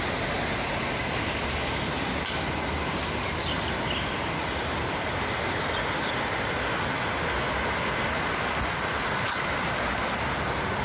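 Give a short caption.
Fast-flowing water rushing steadily, a strong current swollen by recent rain.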